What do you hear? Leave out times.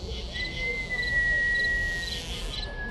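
A thin, pure whistle-like tone slides sharply up and holds high for a moment.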